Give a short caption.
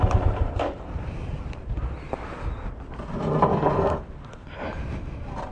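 Royal Enfield Himalayan's single-cylinder motorcycle engine running steadily and loud.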